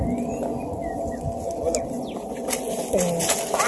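Birds calling faintly in the background, a few short chirps and slides, with a person's voice exclaiming near the end.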